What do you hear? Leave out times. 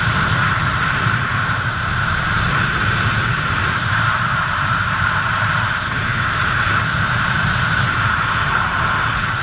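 Steady rush of wind over the camera's microphone during wingsuit flight: an even, loud hiss with a low rumble underneath.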